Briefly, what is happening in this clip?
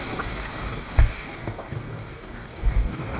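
Scuba diver breathing through a regulator underwater: a hissing inhale.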